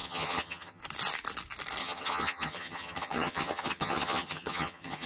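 Foil wrapper of an Upper Deck Marvel Annual trading card pack being torn open and crinkled by hand: irregular tearing and crinkling rustles.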